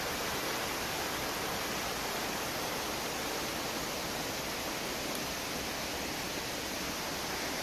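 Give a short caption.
Steady rush of water over a rocky stream bed.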